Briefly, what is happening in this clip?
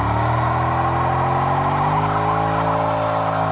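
Mercedes CL63 AMG's V8, its exhaust resonator deleted, held at high revs while the rear tyres spin in a burnout. The engine note climbs slowly.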